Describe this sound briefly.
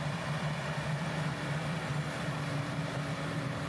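Fendt 728 Vario tractor's 7.5-litre six-cylinder AGCO Power diesel running steadily under load as the tractor pulls an implement over tilled ground.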